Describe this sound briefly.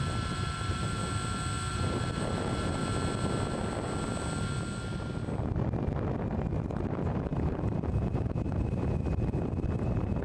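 Brushless electric motor of a foam RC FunJet whining at a steady pitch over heavy wind rush on the plane's on-board camera microphone.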